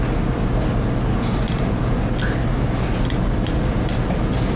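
Scattered, irregular clicks of a computer mouse and keys, about a dozen, over a faint steady low hum.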